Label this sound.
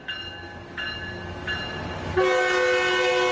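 train horn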